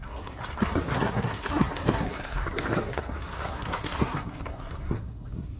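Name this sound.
fish splash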